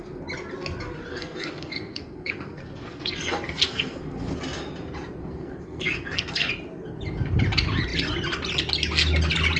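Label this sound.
budgerigar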